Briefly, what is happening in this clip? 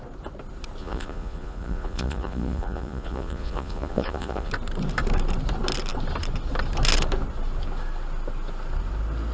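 Suzuki Grand Vitara 4WD crawling slowly over a rocky creek bed, heard from inside the cabin: a steady low engine rumble under frequent knocks, clicks and rattles from the tyres on stones and the body jolting.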